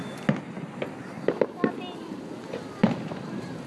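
Aerial fireworks shells bursting, five sharp bangs: one about half a second in, a quick cluster of three around a second and a half, and one about three seconds in, with voices murmuring in the background.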